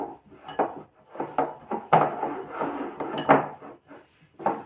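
Hands kneading ghee-rich gram-flour dough in a cut-glass bowl, the glass bowl knocking and rubbing on the stone counter in irregular strokes about twice a second.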